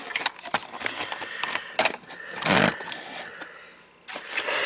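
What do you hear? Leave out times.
Handling noises at a workbench: scattered clicks and knocks, scraping and rustling as things are set down and moved.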